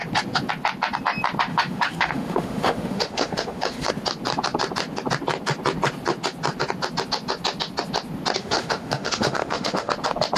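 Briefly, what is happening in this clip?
Bubbles of a large square silicone pop-it fidget toy being pressed down in quick succession with both hands.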